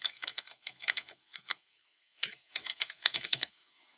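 Typing on a computer keyboard: a quick run of keystrokes for nearly two seconds, a short pause, then a second run that stops near the end. The two runs are a user name and then a password being entered.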